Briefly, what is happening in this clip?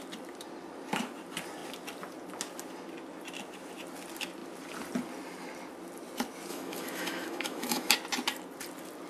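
Knife cutting through raw turkey meat and joints while the bird is boned out: faint, scattered small clicks and soft cutting sounds over a low steady room hum.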